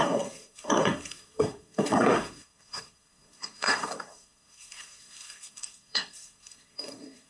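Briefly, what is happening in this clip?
A cast-iron flange being worked off the spindle of an old dividing head and handled.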